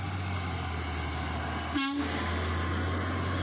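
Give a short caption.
Peterbilt 520 McNeilus front-loader garbage truck approaching and driving past, its engine running with a steady low hum that grows louder as it nears, with tyres hissing on wet pavement.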